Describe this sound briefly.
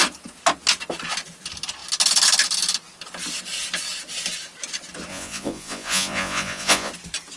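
Wooden bracket parts being handled and fitted on a plywood workbench: scattered knocks, taps and wood rubbing on wood.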